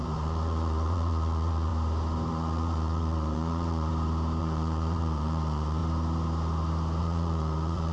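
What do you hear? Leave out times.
Cessna 172's piston engine and propeller at high power, heard inside the cabin as a loud, steady droning hum during the takeoff and climb-out.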